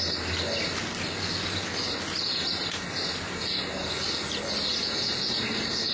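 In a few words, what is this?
bird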